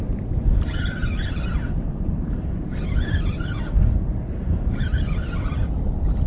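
A fishing reel is cranked in four short spurts of whirring a couple of seconds apart as a hooked fish is reeled in, over a steady rumble of wind on the microphone.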